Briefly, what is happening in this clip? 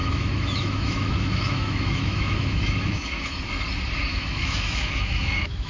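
Steady low rumble and hum of a motor-driven crop-spraying pump running.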